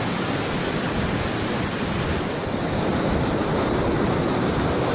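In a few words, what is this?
river rapids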